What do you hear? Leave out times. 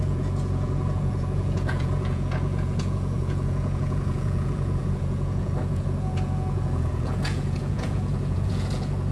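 Diesel engine of a JCB 3DX backhoe loader running steadily as the backhoe digs and loads soil, with a few sharp knocks from the working arm and bucket.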